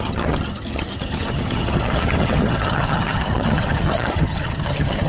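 Mountain bike rattling and clattering as it rolls over a rough dirt trail with roots, giving irregular sharp knocks over a low rumble.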